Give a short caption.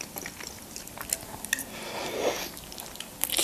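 Close-up eating sounds: biting into and chewing a Georgian khinkali dumpling dipped in tomato sauce, with many small wet mouth clicks throughout.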